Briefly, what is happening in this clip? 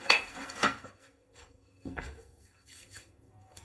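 Metal baking tray being set down and handled on a wooden countertop.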